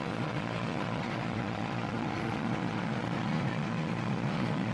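A fan running: a steady low hum under an even rushing noise.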